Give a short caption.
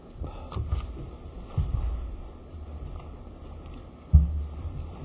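Low room rumble with a few dull thumps.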